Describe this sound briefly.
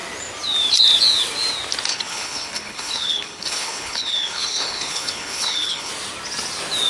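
Small songbirds calling.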